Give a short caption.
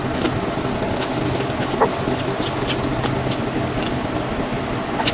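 A person chewing and eating a fried chicken burger: scattered soft mouth clicks and smacks, with a few sharper clicks, over a steady background hum.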